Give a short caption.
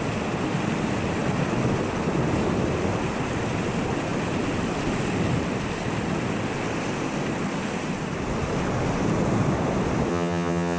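River water rushing and splashing around a paddled whitewater kayak, with wind on the microphone.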